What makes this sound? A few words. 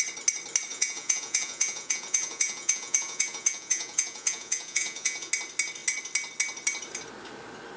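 whisk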